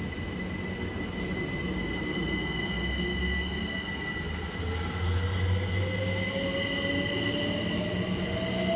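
Southern Class 377 Electrostar electric multiple unit pulling out past the platform: the traction motor whine rises steadily in pitch through the second half as the train gathers speed, over steady high-pitched electrical tones and the rumble of the wheels on the rails.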